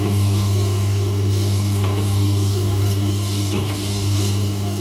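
Skew chisel bevel being ground on a Tormek water-cooled grindstone: a steady wet hiss of steel on the stone over the low hum of the machine's motor.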